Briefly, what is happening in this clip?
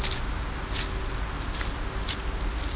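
Scattered short rustles and ticks of a bank vole and a wood mouse moving in dry leaf litter.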